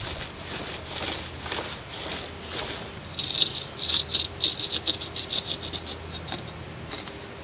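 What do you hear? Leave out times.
Dry dirt being dug and scraped with a stone hand tool: scratchy scraping strokes.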